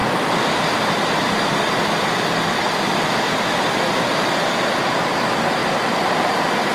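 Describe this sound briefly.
Limited express train pulling out of the station and running off along the track, heard as a steady rumble and hum with faint steady tones, with no sudden sounds.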